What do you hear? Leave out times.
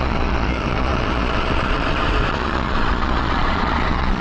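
Heavy truck engine running steadily at a constant speed.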